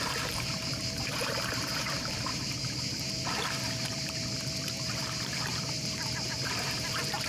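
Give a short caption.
Shallow sea water lapping and trickling around a dog wading over a pebbly shore, with a few louder splashes.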